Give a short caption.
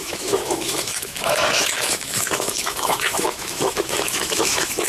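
Close-up eating sounds of a person working through spiced sheep's head meat: wet chewing and lip smacks in irregular sharp clicks.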